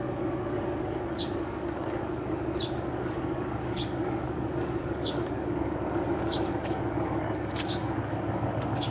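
A short, high, falling chirp repeats about every second and a quarter, typical of a bird's call, over a steady low rumble. There is a single sharp knock about seven and a half seconds in.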